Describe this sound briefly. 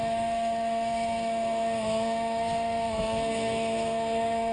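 Electric motor and propeller of an EasyStar RC plane in flight, a steady whine at constant throttle with wind rushing over the camera mounted on the plane.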